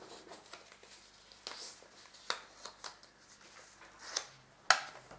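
A small folded paper slip being unfolded and flattened by hand: a run of crisp paper rustles and crinkles, with one sharper snap about four and a half seconds in.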